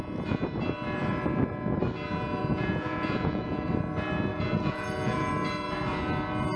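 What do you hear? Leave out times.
Church bells ringing, several bells of different pitches sounding over one another without pause.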